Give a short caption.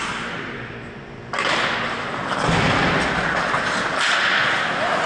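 Ice hockey play: skates scraping the ice and sticks and puck clacking, with several sharp knocks of puck, sticks and bodies against the boards and glass.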